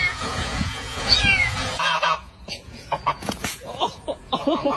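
A kitten meowing twice with high, falling cries, at the start and about one and a half seconds in. After about two seconds a goose is honking, with short knocks and scuffles.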